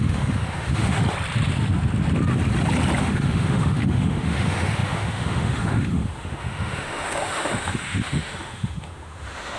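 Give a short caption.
Sea waves washing in.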